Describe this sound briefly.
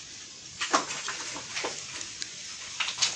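Soft, irregular scratching and rustling as a cat bites and claws at an egg tray, scattered clicks with a few louder scrapes.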